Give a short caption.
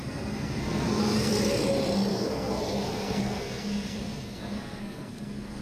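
A truck passing by on the road.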